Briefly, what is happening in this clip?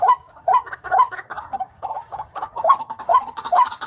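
White-breasted waterhen (ruak-ruak) calling nonstop.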